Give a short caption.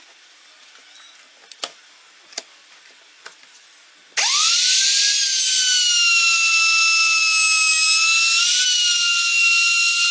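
Cordless drill boring holes through a wooden board in four short runs, with handling clicks between them.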